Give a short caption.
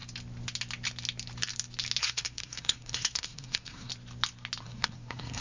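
Plastic packaging of a washing machine cleaner crinkling and tearing as it is handled and opened, in irregular rustles and crackles over a steady low hum.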